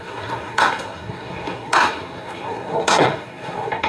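A spoon stirring chicken in a cooking pot over a high flame, scraping against the pot. There are three sharp scrapes about a second apart, then lighter ones near the end.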